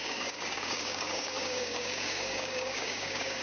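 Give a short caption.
Komatsu D21P crawler bulldozer working: its diesel engine runs steadily under a rhythmic mechanical clatter with scattered clicks and knocks. Brief whining tones come and go throughout.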